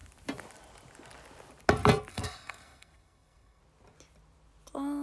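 A smartphone being handled: faint rustles and clicks, then a few loud knocks about one and a half seconds in, the loudest sound here. Near the end a woman hums one steady note.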